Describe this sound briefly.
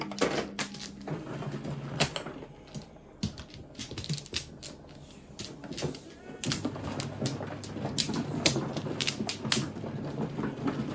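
Mahjong tiles clattering on an automatic mahjong table.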